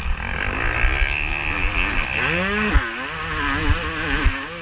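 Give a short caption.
Yamaha YZ250 two-stroke motocross engine racing, revving up in repeated rising sweeps and dropping off between them as the rider shifts and backs off, with occasional sharp knocks from the bike over bumps.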